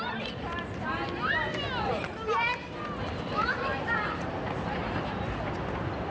children, trams, pigeons in a big park, center of Zagreb
City of Zagreb, Croatia, 13 July 2001, 18:00